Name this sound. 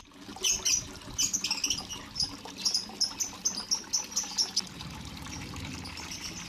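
lovebird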